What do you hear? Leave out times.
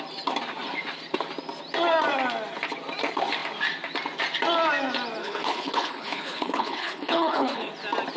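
Clay-court tennis rally.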